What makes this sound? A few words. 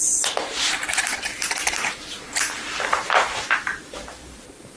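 scissors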